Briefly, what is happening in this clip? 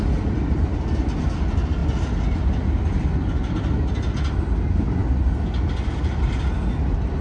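Freight train cars rolling past: a steady low rumble of steel wheels on rail, with scattered faint clicks from the wheels.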